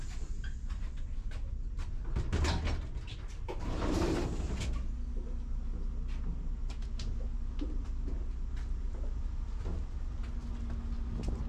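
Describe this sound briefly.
Diesel multiple-unit train (DR1AM) standing at the platform with a steady low engine rumble.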